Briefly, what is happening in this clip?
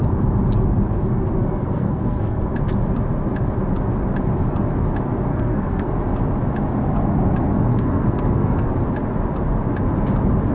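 Porsche Taycan Turbo S cruising at a steady speed, heard inside the cabin: an even tyre and road rumble with no engine note.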